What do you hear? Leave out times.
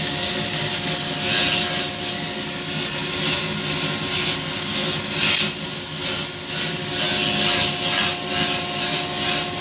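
A Dremel rotary tool with a right-angle head runs steadily, spinning a foam-backed hook-and-loop sanding disc against arbutus burl wood. Its high motor whine holds steady under a scratchy rasp that swells and fades as the disc is pressed and moved over the wood.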